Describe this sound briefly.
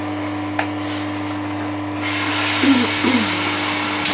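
Steady low hum from the onboard equipment of a standing Class 321 electric multiple unit, heard from inside the carriage.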